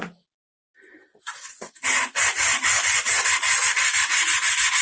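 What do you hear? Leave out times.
Sandpaper rubbed back and forth by hand over a steel axe head, a scratchy rasp.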